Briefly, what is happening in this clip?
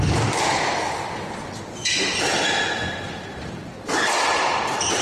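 Squash rally.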